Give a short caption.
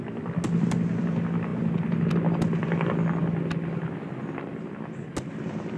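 Fireworks display.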